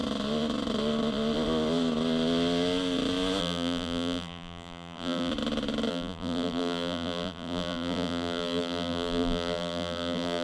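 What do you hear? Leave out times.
Dirt bike engine heard from the rider's seat while riding a rocky trail, its pitch rising and falling with the throttle.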